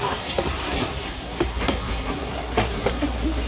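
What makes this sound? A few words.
train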